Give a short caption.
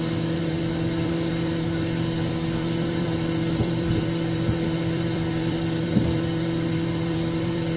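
Steady electrical hum and hiss with a few faint clicks: the background noise of a silent film's soundtrack, with no recorded sound.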